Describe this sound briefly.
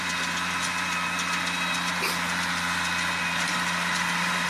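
New Holland T6070 tractor's six-cylinder diesel engine running steadily under load as it pulls and drives a Vicon RV 1601 round baler picking up hay, the engine and baler machinery making a continuous hum.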